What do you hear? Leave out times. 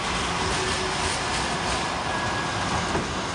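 TriMet MAX light-rail train running past along the street: a steady, even rumble of wheels and motors.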